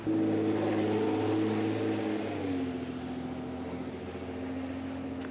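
A motor vehicle passing on the road alongside: a loud engine hum that comes in suddenly and drops in pitch about two and a half seconds in as it goes by, then carries on as a steadier, quieter hum.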